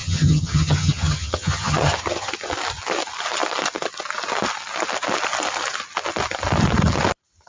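Wood fire crackling and snapping under a rack of split sticks, mixed with the clatter of sticks and a fish being handled on the rack. A low rumbling noise comes at the start and again just before the sound cuts off suddenly about six and a half seconds in.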